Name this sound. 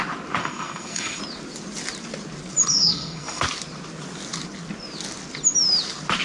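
bird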